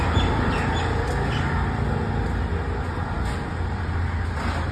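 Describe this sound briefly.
Outdoor traffic noise from surrounding streets.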